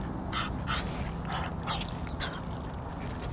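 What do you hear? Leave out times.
Muscovy duck making short, breathy huffing sounds over and over, the dog-like noise it is known for.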